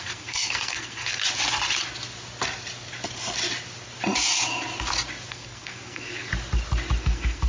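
Paper and cardstock rustling and sliding as cards are handled on a craft mat, with a single click and a short scrape. Near the end, a sponge dauber dabbing rapidly into a Soft Suede ink pad, giving a run of soft, low taps about five a second.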